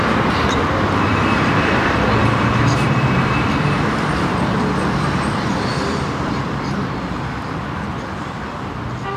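Steady outdoor city ambience: a continuous wash of noise with faint voices of passers-by, gradually fading out over the second half.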